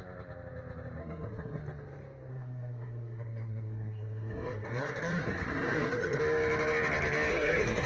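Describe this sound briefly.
Snowmobile engine revving hard and easing off again and again as the sled spins donuts on packed snow, its pitch swinging up and down. It settles back to a steadier, lower running note between two long spells of high revving.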